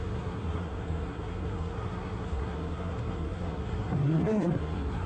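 Strong gusty storm wind blowing steadily with a low rumble, and a brief louder pitched moan about four seconds in.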